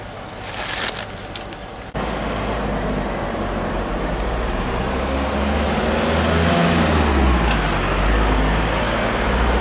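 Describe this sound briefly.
Street traffic: a motor vehicle passes.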